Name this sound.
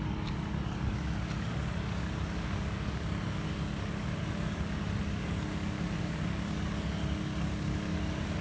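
vehicle engine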